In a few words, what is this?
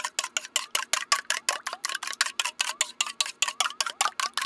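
cooking utensil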